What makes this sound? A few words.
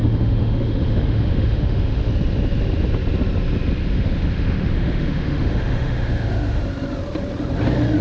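motorcycle engine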